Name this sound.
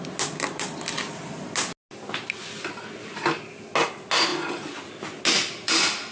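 hammer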